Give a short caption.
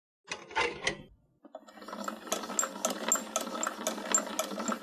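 Large clockwork gears turning.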